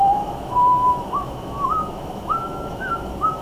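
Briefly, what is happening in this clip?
A man whistling an idle tune with his lips: one clear pitch stepping from note to note, with a couple of short warbles along the way.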